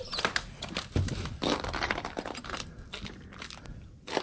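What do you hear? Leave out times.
Handling noise from a person climbing out of an ice-fishing shack onto the ice: a string of irregular knocks and thunks against the shack's door and floor, with clothing rustle.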